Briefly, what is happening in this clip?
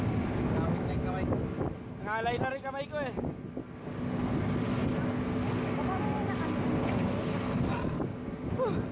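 Banana boat ride at speed: wind buffets the phone microphone over rushing water, with the towing speedboat's engine droning steadily underneath.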